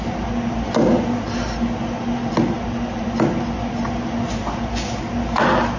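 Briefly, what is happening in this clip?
Kitchen knife slicing eggplant on a wooden cutting board: a few scattered knocks of the blade on the board.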